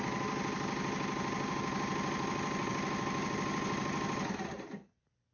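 Sears Kenmore sewing machine (model 385.15408500) running at speed with a rapid, even mechanical clatter and a steady whine. It slows and stops about four and a half seconds in, then starts up again a second later.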